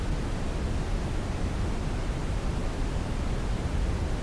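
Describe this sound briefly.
Brown noise: a steady, even rushing hiss weighted toward the bass.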